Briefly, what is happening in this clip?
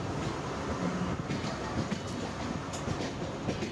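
Passenger train's coaches rolling along, heard from an open coach door: a steady rumble of wheels on rail with an occasional clack over rail joints.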